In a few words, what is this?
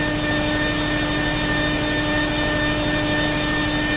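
hum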